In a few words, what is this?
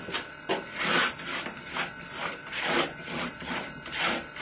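palette knife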